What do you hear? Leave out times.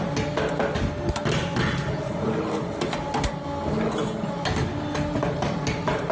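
Automatic wire-forming machine for bucket handles running: steel wire fed through the rollers and bent on the forming die, with rapid irregular metallic clicks and clacks over a steady machine hum.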